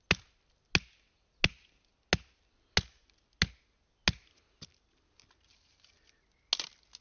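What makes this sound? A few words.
stone on wood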